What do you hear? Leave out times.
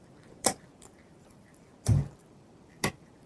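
Pieces of a fired clay pot coated in white clay paste being bitten and chewed.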